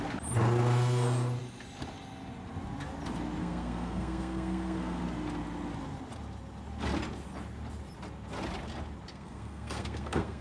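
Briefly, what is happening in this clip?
Automated side-loader garbage truck with a natural-gas engine revving up and down in three rounds to drive its hydraulic arm as it grabs, lifts and dumps carts into the hopper.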